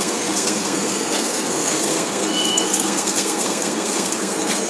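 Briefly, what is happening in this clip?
Hot ghee and oil sizzling steadily in a steel karai around a test pinch of chhana dough, the check that the fat is hot enough for frying, with a couple of faint clicks.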